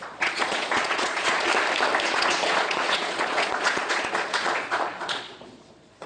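Audience applauding: a dense patter of hand claps that starts about half a second in and dies away after about five seconds.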